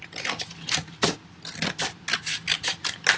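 Scissors snipping through a folded paper plate, a run of short irregular cuts that come faster in the second half.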